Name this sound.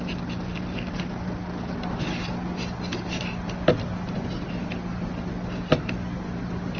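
gauge handling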